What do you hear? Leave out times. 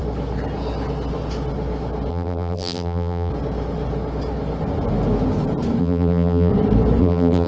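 Route bus engine heard from inside the passenger cabin, running steadily with a low hum and a few steady tones.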